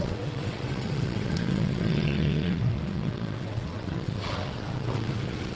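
Busy street ambience: a steady low rumble of traffic with indistinct voices in the background, and a single short knock about four and a half seconds in.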